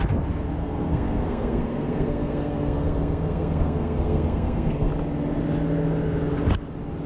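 Parked delivery truck running loud, a steady hum, with a sharp knock near the end.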